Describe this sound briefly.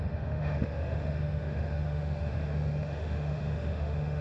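Claas combine harvester running while cutting grain.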